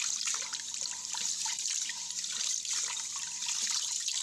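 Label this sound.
rice washing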